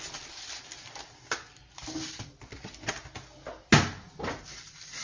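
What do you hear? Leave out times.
Foil trading-card packs rustling and crinkling as they are pulled from a cardboard box and handled.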